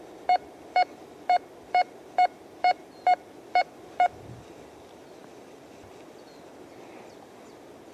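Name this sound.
metal detector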